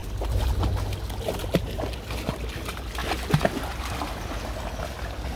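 A dog splashing through a shallow stream over running, trickling water, with a handful of sharp splashes between about two and four seconds in.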